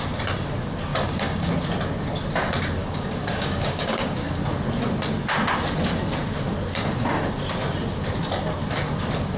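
Wooden chess pieces set down on a board and chess clock buttons pressed in quick blitz play: irregular sharp clicks and knocks, the loudest about five and a half seconds in, over low steady room noise.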